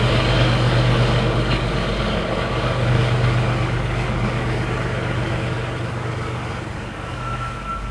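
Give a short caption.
Diesel locomotives of a freight train passing, a steady low engine drone that slowly fades away.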